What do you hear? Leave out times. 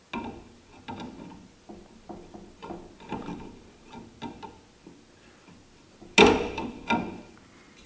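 Pliers working the retaining clip on a squirrel-cage blower fan inside an RV furnace's sheet-metal housing: an irregular run of small clicks and knocks.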